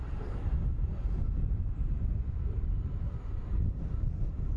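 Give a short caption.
Train running by: a loud, low, continuous rumble with a faint whine above it.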